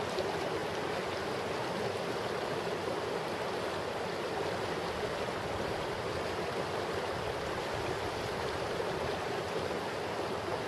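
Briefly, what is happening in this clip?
Creek water flowing steadily over rocks, an even rushing that does not change.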